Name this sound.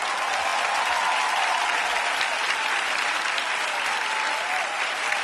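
audience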